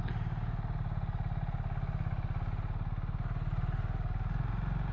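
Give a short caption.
2014 KTM Duke 690's single-cylinder engine running steadily while the bike is ridden.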